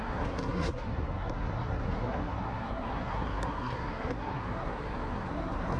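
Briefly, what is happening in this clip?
Steady city traffic and road noise heard from a moving bicycle, with cars passing.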